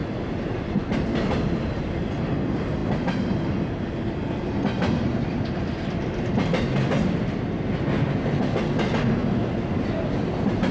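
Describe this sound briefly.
Union Pacific freight train's cars rolling past with a steady rumble.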